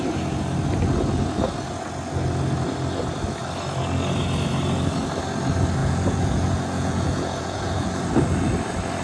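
Engine of a loader rickshaw running steadily as it drives along a road, heard from its open cargo bed over a steady rush of road noise.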